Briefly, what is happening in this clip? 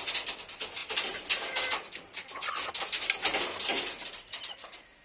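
Hens pecking at a ripe mango on a wire-mesh cage floor: rapid, irregular clicks and rustling, with a few soft, low hen calls.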